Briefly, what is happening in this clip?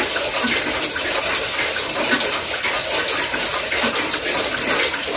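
Weight-driven cuckoo clock ticking faintly under a steady hiss.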